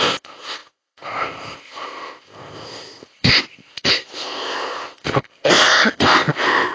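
A person coughing repeatedly: a run of separate coughs, loudest in the second half.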